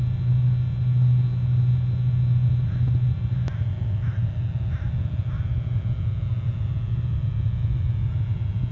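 A loud, steady low rumble, with faint crow caws repeated every half second or so between about three and five and a half seconds in, and a single sharp click about three and a half seconds in.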